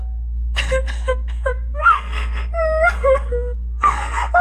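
A girl crying out loud. Short sobbing gasps give way to wavering wails about two seconds in, and a long held wail starts near the end.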